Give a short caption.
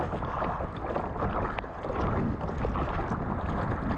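Sea water sloshing and splashing around a kayak's hull: an uneven rushing noise broken by irregular slaps of water.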